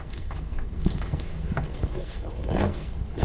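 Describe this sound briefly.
Scissors cutting through cloth in a quick run of short, crisp snips, after a few soft swishes of hands smoothing paper over the fabric.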